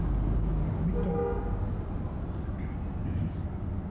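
A vehicle horn sounds once, briefly, about a second in, over a steady low rumble of road traffic.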